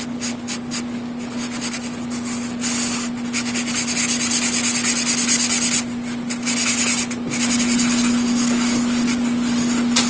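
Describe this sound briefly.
Felt-tip marker rubbing across paper in repeated back-and-forth strokes as it fills in colour, over a steady low hum.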